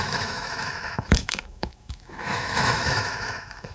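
A hand carving gouge cutting through a linoleum block: two stretches of soft scraping as the blade ploughs through the lino, with two sharp clicks between them about one and a half seconds in.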